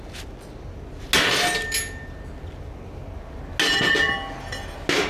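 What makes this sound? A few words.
angle grinder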